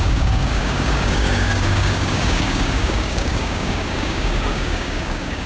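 Road traffic on a rain-wet city street: tyres hissing on the wet asphalt with a low rumble of engines, fading steadily toward the end as a vehicle passes and moves away.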